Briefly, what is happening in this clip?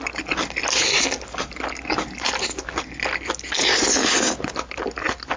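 Close-miked eating.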